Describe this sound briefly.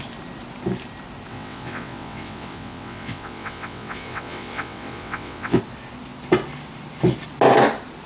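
Card stock being handled on a cutting mat: soft paper rustles and light taps.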